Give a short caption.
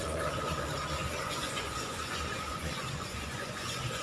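Tap water pouring into a plastic bucket, a steady splashing hiss.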